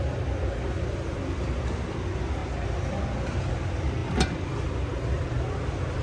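Steady low rumble and murmur of store ambience, with a single sharp click about four seconds in.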